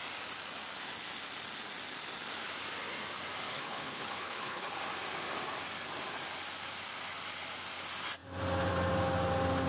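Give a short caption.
Sullair 900H portable air compressor running and building pressure.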